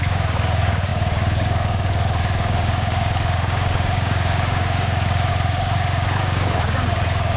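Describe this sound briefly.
TVS Apache 160 motorcycle's single-cylinder engine running steadily at low revs.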